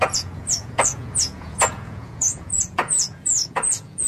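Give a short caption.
Squirrel calls played as a hunting lure.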